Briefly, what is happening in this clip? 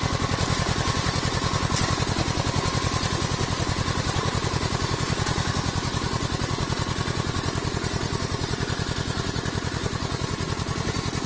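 Two-wheel power tiller's single-cylinder diesel engine chugging steadily under load as the tiller levels a flooded paddy field, with a rapid, even knock.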